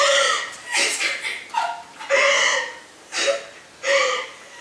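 A woman's voice in short, gasping cries without words, about one a second, each bending in pitch.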